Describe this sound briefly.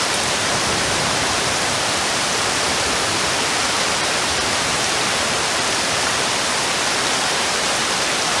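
Heavy rain falling steadily onto a river's surface, a dense even hiss that does not let up.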